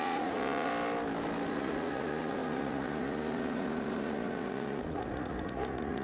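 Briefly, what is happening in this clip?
Honda VFR750F's V4 engine revving.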